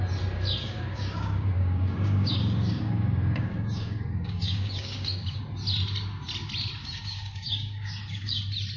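Several perched birds calling close by: rapid, harsh, high squawks, many short calls in quick succession, busiest in the second half.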